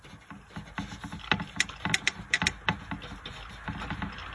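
Graphite pencil writing on paper: a quick, irregular run of scratches and taps as letters are formed, easing into softer, steadier stroking near the end.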